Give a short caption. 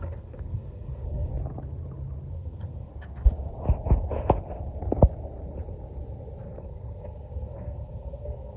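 Children's voices calling and shouting.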